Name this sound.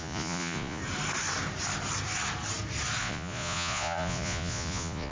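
whiteboard eraser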